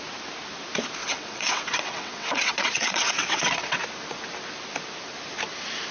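Fingers handling a stiff paper promo card as it is flipped over, a cluster of small clicks and rustles, the loudest about two and a half seconds in, with a little more rustling near the end.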